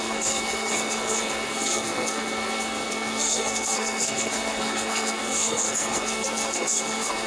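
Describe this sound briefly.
Electric stand mixer running steadily as it whips egg whites and sugar.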